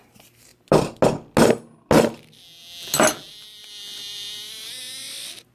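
A handful of sharp knocks and clicks from handling the knife and handle parts on a metal-covered workbench, then the camera itself making a weird noise: a thin buzzing whine for about three seconds, rising slightly in pitch, that cuts off abruptly into dead silence.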